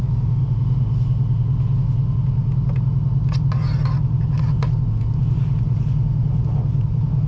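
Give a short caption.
Cabin noise of a Joetsu Shinkansen train running at speed: a steady low rumble.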